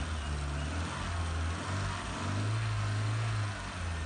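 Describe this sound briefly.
Nissan CA18ET turbocharged four-cylinder engine idling steadily after a head gasket change.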